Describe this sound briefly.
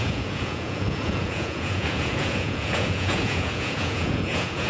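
Train running across a steel truss bridge, heard from the side of a moving coach: a loud, continuous rumble of wheels on rails with irregular sharp clacks over the rail joints.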